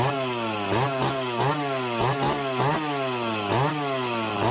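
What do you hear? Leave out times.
McCulloch PM 700 two-stroke chainsaw engine running steadily with its bar and chain off.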